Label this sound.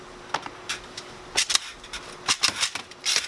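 candy chopper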